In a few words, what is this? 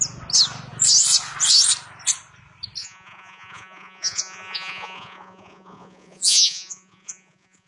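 monkey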